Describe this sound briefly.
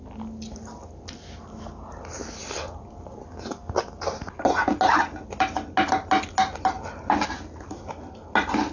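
Close-miked chewing of braised kimchi and rice: a string of irregular wet bites and crunches.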